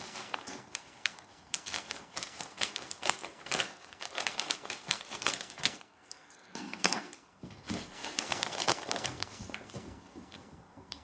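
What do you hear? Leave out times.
Plastic snack bag of Herr's cheese curls crinkling and crackling as it is cut open with scissors and handled, a quick irregular run of clicks and rustles.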